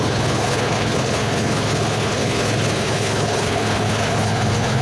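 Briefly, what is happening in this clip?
KD 600 mini rice milling machine running steadily under its engine: a constant engine hum with a broad hiss over it, as milled rice pours out of the chute.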